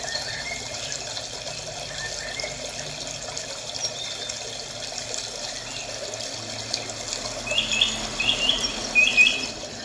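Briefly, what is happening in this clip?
Several runs of quick, high bird chirps over a steady trickle of running water.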